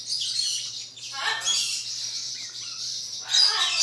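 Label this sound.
parrot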